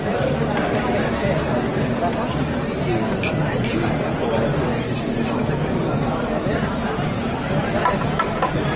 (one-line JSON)
{"title": "Rue Sibie - Bar de Maraîchers", "date": "2011-10-21 12:09:00", "description": "A Band of Buriers / hapenning N°1 / Part 7", "latitude": "43.30", "longitude": "5.39", "altitude": "53", "timezone": "Europe/Paris"}